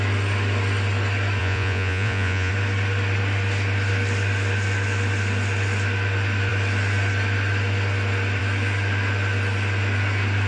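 Metal lathe running with a steady hum while abrasive paper is held against the spinning rear axle shaft of a Massey Ferguson 240, giving a constant hiss. This is the finishing and polishing of the machined bearing and seal seat on the welded axle.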